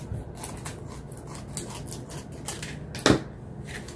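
Plastic film of a laminating pouch crackling and clicking as the laminated card is flexed in the hands, a string of small crackles with one louder snap about three seconds in. The crackle comes from the pouch being only half sealed, its film not bonded to the card.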